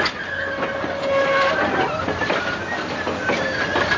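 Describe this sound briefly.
Algoma Central stainless-steel passenger coaches rolling slowly past, their wheels clicking and knocking over the rail joints.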